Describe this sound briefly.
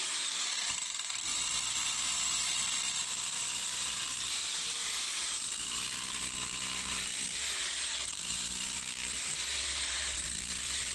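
Electric hammer drill running continuously against the old concrete foundation, chipping it away.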